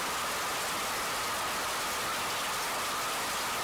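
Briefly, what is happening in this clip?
Steady, loud rain: a dense, even hiss with no breaks or changes.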